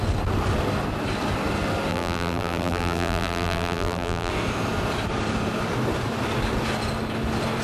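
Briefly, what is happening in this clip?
A 1993 Orion V transit bus under way, its Detroit Diesel 6V92 two-stroke V6 diesel running with a steady drone, over frequent rattles and clatter from the body and fittings.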